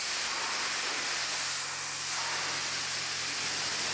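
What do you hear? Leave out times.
High-pressure car wash wand spraying water onto a car body, a steady hiss, over a steady low hum.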